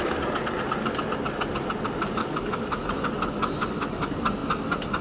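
Live-steam ride-on miniature steam locomotive chuffing as it runs, the exhaust beats coming about five a second and growing louder and sharper toward the end.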